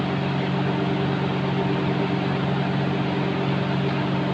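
Steady low electrical or motor hum with several pitched layers over a faint even hiss.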